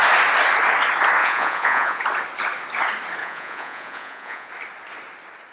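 Audience applauding, dense at first, then thinning to a few scattered claps and fading out near the end.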